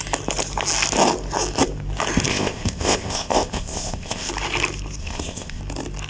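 Handling a canvas handbag: irregular small clicks and rustling from its metal zipper pulls and strap hardware being fiddled with, with a couple of louder clatters early on and around the middle.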